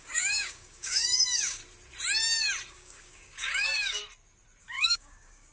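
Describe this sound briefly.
Newborn kittens meowing, played from a smartphone's speaker.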